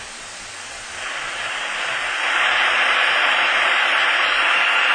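Eton Traveler III shortwave radio hissing with static on a memory preset where no station comes through. The hiss fades in about a second in, grows louder, and holds steady from about two and a half seconds.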